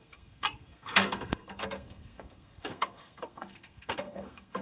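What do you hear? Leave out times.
Irregular clicks, knocks and scrapes of metal tools and parts being handled while working over a truck's engine and transmission.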